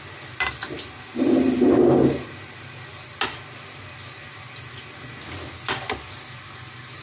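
Light clicks of a spoon against a plate as butter sauce is spooned over the chicken: four sharp clicks spread over several seconds, with a brief low hum about one and a half seconds in.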